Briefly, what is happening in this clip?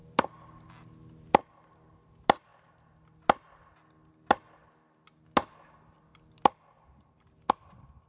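Axe pounding the top of a log fence post to drive its sharpened end into the ground.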